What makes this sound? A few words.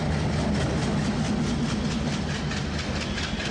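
diesel locomotive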